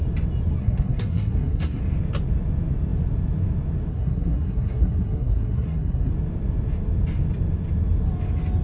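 Steady low rumble of Airbus A350 cabin noise in flight, from the jet engines and the airflow over the fuselage. A few short sharp clicks come in the first couple of seconds.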